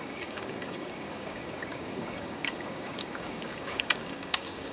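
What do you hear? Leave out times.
Shimano Exsence DC baitcasting reel being cast and reeled in.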